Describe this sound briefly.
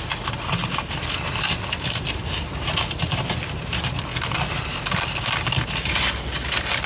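Hands threading thin wires and fibre-optic strands through an opening in a plastic model deck panel.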